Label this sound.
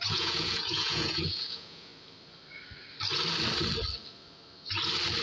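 sewing machine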